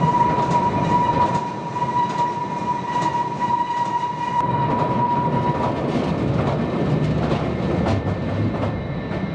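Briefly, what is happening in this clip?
Rail-Veyor train of electrically driven two-wheeled ore cars running along its light-rail track in a mine tunnel.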